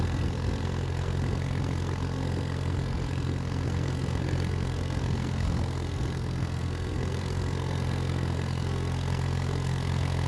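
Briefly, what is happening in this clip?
Quad bike engines running: a steady low engine hum.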